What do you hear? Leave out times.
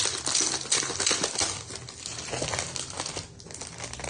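Clear plastic sleeve crinkling and card sheets rustling as linen-effect cardstock is handled and slid out of its packet.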